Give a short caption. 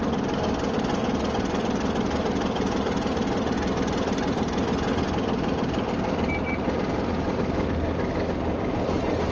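Baldwin DS-4-4-1000 diesel switcher locomotive running along the line pulling a long string of tank cars, heard from its cab: a steady engine drone mixed with wheel and rail noise.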